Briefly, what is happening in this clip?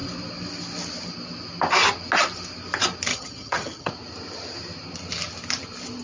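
Knife cutting and scraping through a raw salmon on a cutting board.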